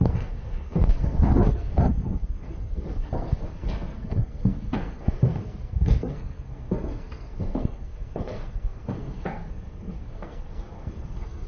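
Footsteps on bare wooden floorboards, irregular knocks and scuffs, heaviest about a half to one and a half seconds in.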